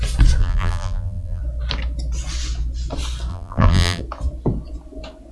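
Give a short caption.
A cardboard trading-card box and a small box cutter being handled.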